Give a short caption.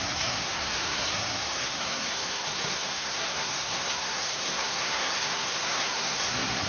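Steady rain falling on a corrugated metal roof, an even, dense patter.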